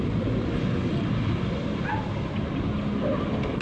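Steady rushing noise of wind and churning water with a jet ski running through it, a few short high-pitched calls over it now and then. A sharp click near the end as the level drops.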